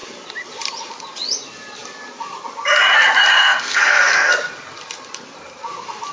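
A rooster crows once, a call of nearly two seconds beginning about two and a half seconds in, over faint crackling clicks of dry palm fronds as a baby monkey crawls across them.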